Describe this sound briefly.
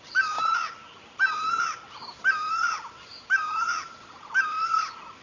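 Great barbet calling.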